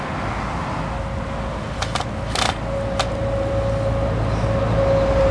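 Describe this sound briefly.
Cordless drill working on the aluminium antenna tube: a few sharp clicks.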